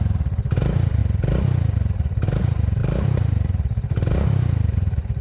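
Hero Honda Splendor's single-cylinder four-stroke engine running through an old-model Splendor silencer, the throttle blipped in short revs about once a second. The exhaust leaks at a joint on the silencer, which the owner says keeps it from making its full bass note.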